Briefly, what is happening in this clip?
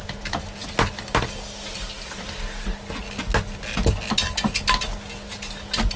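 Hands fitting a plastic vacuum breaker and hoses at the back of an RV toilet: irregular clicks, taps and knocks of plastic parts being handled and pushed into place, over a steady low hum.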